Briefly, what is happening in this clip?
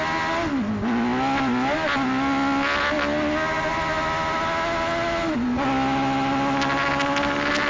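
Suzuki Hayabusa motorcycle engine of an off-road buggy accelerating on a speed run, its pitch climbing through the gears.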